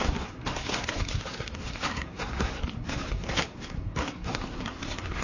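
Plastic courier mailer bag crinkling and tearing as it is ripped open by hand: a dense run of irregular crackles and rustles.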